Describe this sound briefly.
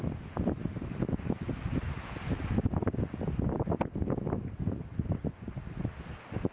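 Wind buffeting the microphone.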